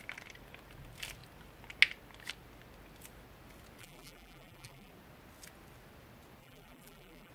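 A few faint crinkles and small clicks from a plastic piping bag being squeezed as slime is piped out, all within the first couple of seconds, the loudest about two seconds in.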